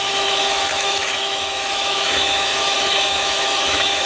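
Electric hand mixer running steadily at a constant speed, with a steady motor whine, its beaters whipping all-purpose cream in a glass bowl until it turns smooth and white.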